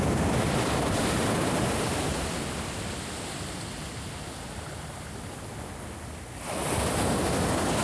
Sea shore at night-BRV
Waves at night at shoreline at Santa Clara beach, Panama - Olas en la noche en la costa de Playa Santa Clara, Panama
Beach, Olas, Playa